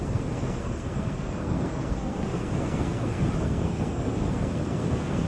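Wind buffeting the microphone of a camera carried by a skier on a fast run, a steady low rumble, with the hiss of skis sliding on groomed snow that grows brighter near the end.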